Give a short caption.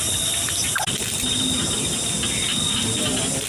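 Night insects trilling steadily over the crackle and pop of a small wood cooking fire.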